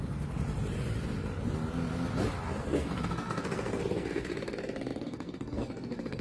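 Enduro dirt bike engine revving as the bike rides out through the start and passes close by, its pitch rising and falling several times. It is loudest about three seconds in.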